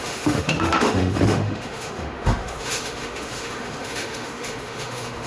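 Kitchen clatter as a knife cuts grilled pork on a wooden cutting board among plates and bowls: a quick run of knocks and clinks in the first second and a half, and one sharp knock about two and a half seconds in, then only faint background.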